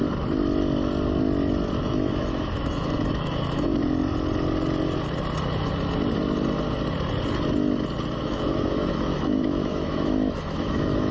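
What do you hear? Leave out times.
KTM 300 two-stroke enduro dirt bike engine running under changing throttle.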